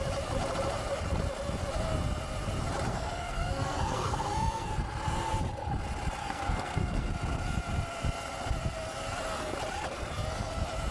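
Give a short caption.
Electric dirt bike being ridden.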